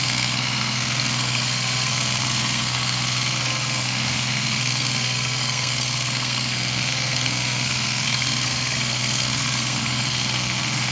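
A heavy engine running steadily at one constant speed, an even low hum with no revving or changes.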